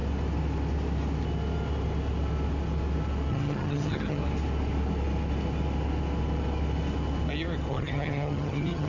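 Steady low drone of a moving passenger vehicle heard from inside its cabin, with a person's voice briefly near the end.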